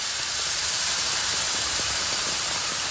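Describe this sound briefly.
Garlic sizzling in oil in a cast iron pan over hot coals.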